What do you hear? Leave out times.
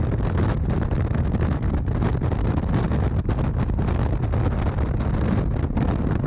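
Steady wind rush buffeting the microphone of a Honda Gold Wing touring motorcycle cruising at highway speed, with the bike's running and road noise underneath. It is loud and even throughout, with no distinct events.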